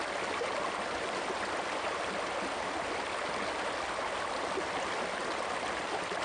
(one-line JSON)
{"title": "中路坑溪, 埔里鎮桃米里 - Flow", "date": "2015-08-26 16:32:00", "description": "Bird calls, Brook, Flow\nZoom H2n MS+XY", "latitude": "23.94", "longitude": "120.92", "altitude": "492", "timezone": "Asia/Taipei"}